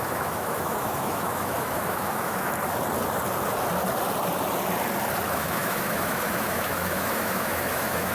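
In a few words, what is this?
stream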